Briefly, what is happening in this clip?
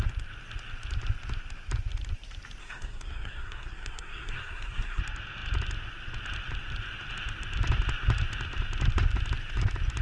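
Wheels rolling fast downhill over a rough paved footpath: a steady low rumble full of small knocks from bumps and joints.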